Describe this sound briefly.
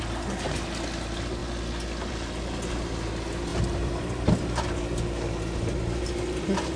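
A steady mechanical whine over a low hum, from a small motor.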